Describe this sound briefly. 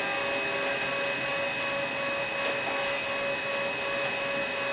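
Accu-Systems 2S CNC panel saw running steadily with its dust extraction: a constant machine noise with a few steady tones. Three short, louder bursts break in.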